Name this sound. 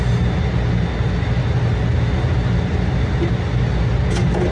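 rifle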